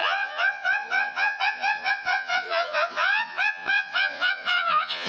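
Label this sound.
laughter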